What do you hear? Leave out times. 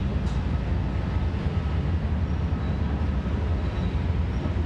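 Steady low diesel engine drone of a high-reach demolition excavator working a building, mixed with city street noise, with a couple of faint knocks.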